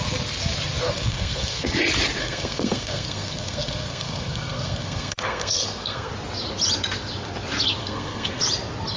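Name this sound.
rooster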